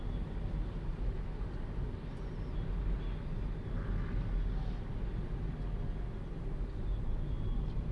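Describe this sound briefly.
Steady low rumble of road and engine noise from inside a moving car.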